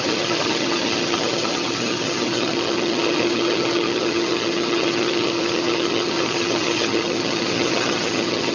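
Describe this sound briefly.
Stationary belt sander with an 80-grit belt running while a wooden workpiece is pressed on it to shape its corners: a steady motor hum with the rasp of the abrasive on the wood.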